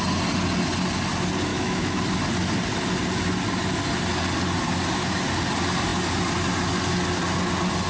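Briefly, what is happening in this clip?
Kubota rice combine harvester running steadily as it works a muddy paddy, its diesel engine holding a constant low note.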